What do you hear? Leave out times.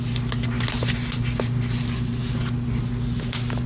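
Scattered light clicks and paper rustles from a hand handling a planner page and supplies.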